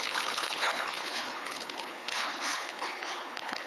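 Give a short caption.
Steady background noise of a busy room, with many small clicks and clatters.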